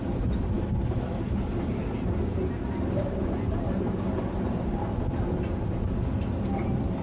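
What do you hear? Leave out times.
Durango and Silverton narrow-gauge passenger train rolling along the track, heard from an open coach window: a steady rumble of the cars with scattered wheel clicks as it rounds a curve.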